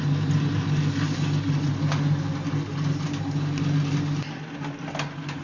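Steady low hum of a kitchen appliance's motor, dropping a little in level about four and a half seconds in, with a few faint clicks.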